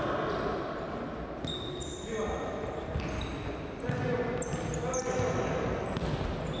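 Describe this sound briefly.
Futsal ball being kicked and bouncing on a wooden sports-hall floor, many short knocks echoing in a large hall, with players' shouts and calls over the play.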